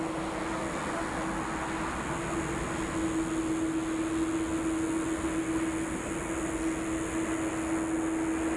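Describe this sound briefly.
Boeing 787-8 airliner's jet engines running near idle as it taxis.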